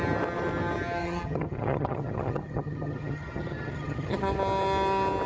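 Vehicle horns honking in a protest convoy: a blast of about a second early on, then a long steady blast starting about four seconds in. Engine rumble and wind noise sit underneath.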